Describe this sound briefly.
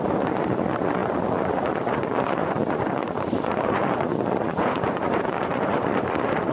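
Wind buffeting the microphone in a steady, crackling rush, over the wash of breaking surf.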